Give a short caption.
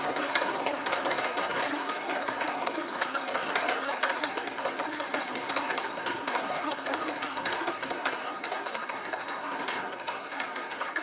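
Steel flywheel machine with a crank linkage and coil springs spinning, its linkage and bearings making a rapid, steady mechanical clatter that slowly grows quieter.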